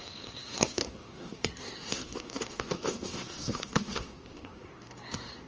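Fingernail scratching and picking at the seal sticker on a cardboard earbuds box to peel it off: a string of short, irregular scratches and clicks.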